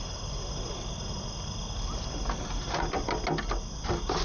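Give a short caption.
Steady chirring of night insects.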